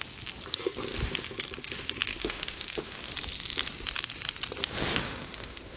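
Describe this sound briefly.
Bacon, a hash brown and bagel halves sizzling in butter and bacon fat in a pan over a wood fire, a steady hiss full of small crackles and pops. A few soft knocks as a wooden spatula presses the bagel into the pan.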